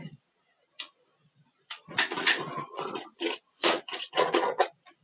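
Cardboard packaging and plastic parts of a popcorn machine being handled: rustling and clattering, with a sharp click about three and a half seconds in.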